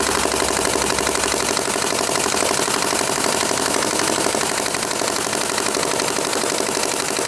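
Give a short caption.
Smart Parts Shocker RSX paintball marker firing on compressed air in a rapid, unbroken stream of shots. It is being shot continuously to see how many paintballs one tank of air will fire.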